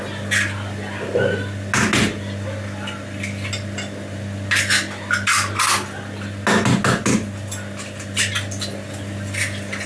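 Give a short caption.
Eggs knocked and cracked against the rim of a glass bowl, with shells and a fork clinking on the glass.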